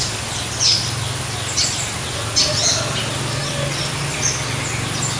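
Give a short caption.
Small flowerpecker birds calling: many short, sharp, high-pitched chirps and ticks.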